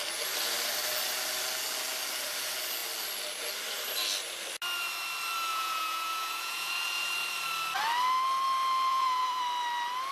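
Angle grinder with a sanding disc grinding against a thnong-wood axe handle, a steady hiss. After a sudden cut, a corded electric drill whines as it bores into the wooden handle; its whine jumps up in pitch about two-thirds of the way through and wavers up and down near the end.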